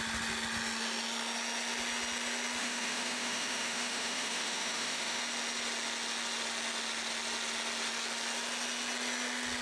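Antique Black & Decker electric drill's brush motor running at a steady, unchanging whine with a quarter-inch bit, boring through a small block of wood.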